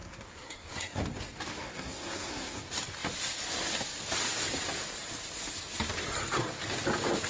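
Clear plastic bags and sheeting crinkling and rustling as trash is rummaged by hand, with cardboard and paper shifting and a few sharper clicks and knocks.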